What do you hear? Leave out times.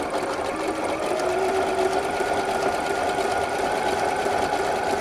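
Janome sewing machine running an overedge stitch along a raw fabric edge with an overedge foot.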